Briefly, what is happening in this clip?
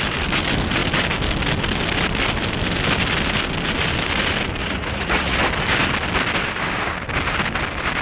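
Wind buffeting the microphone of a camera on a moving mountain bike, over the steady rolling noise of knobby tyres on a gravel track, with many small ticks and rattles from loose stones and the bike.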